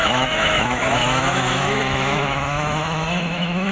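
Small two-stroke petrol engine of a 1/5-scale MCD W5 RC truck running under changing throttle. Its pitch wavers and climbs steadily as the truck speeds up.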